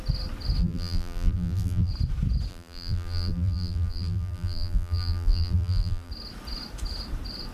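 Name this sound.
cricket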